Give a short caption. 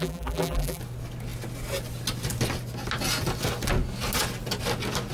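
Hands handling a plastic figurine, its base and small accessory pieces: irregular clicks, taps and rustling.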